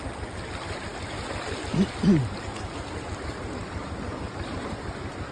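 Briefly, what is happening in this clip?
Fast-flowing floodwater rushing in a steady wash.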